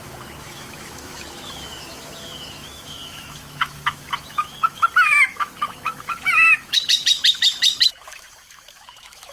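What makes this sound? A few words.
songbird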